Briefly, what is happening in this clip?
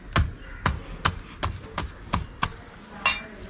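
A blade chopping into a coconut: a series of sharp, irregular chops, about fifteen strikes.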